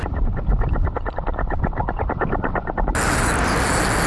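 Spinning reel being wound in: a rapid, even ticking, about ten a second, that stops about three seconds in, followed by steady outdoor background noise.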